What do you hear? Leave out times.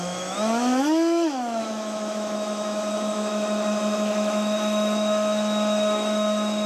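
A radio-controlled F/A-18F Super Hornet model jet's engines starting up.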